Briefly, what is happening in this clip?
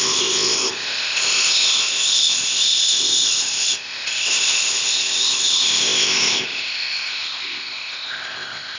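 Angle grinder with an abrasive disc grinding down weld beads on a steel strip frame, cutting in repeated passes with short breaks between them.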